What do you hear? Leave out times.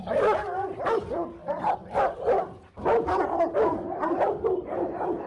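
Rottweilers barking.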